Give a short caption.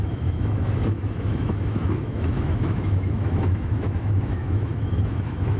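Container wagons of a long, loaded freight train rolling past at low speed: a loud, steady low rumble of wheels on rail.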